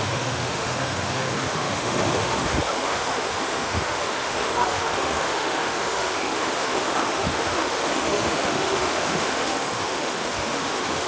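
Steady rushing of moving water from a reef aquarium's circulation, with a low hum underneath that stops about two and a half seconds in.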